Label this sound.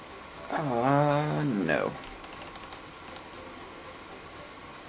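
human voice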